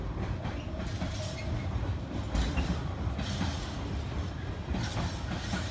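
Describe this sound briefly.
Container freight train's flat wagons rolling past at a steady speed: a continuous rumble with a regular clickety-clack as each wheelset passes over the rail joints.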